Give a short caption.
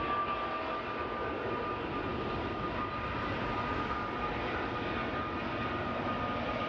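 Jet engines of a Boeing 747 airliner heard at a distance.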